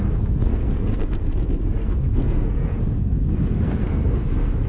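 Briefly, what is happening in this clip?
Wind buffeting the microphone as a Merida Big Trail 500 hardtail mountain bike rides fast down a dirt and gravel trail. Many short knocks and rattles come from the bike over rough ground.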